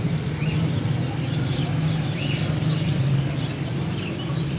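Caged ducklings peeping: scattered high chirps throughout, turning into a quick run of short, evenly spaced peeps near the end, over a steady low hum.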